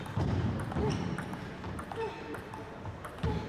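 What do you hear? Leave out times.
Table tennis ball clicking off bats and the table in quick runs of hits, in two rallies.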